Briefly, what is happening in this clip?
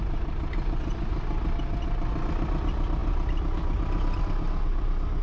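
Tractor diesel engine running steadily while the tractor drives along, heard from inside the cab.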